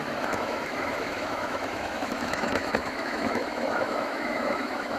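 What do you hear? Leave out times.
OO gauge model train running on a garden railway, heard close up from on board: a steady mechanical whirring and rattling of motor, gears and wheels on the track, with fine rapid clicking and a few louder clicks.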